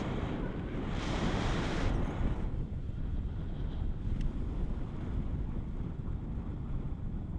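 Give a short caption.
Wind buffeting a camera microphone in paraglider flight: a loud, steady rumble.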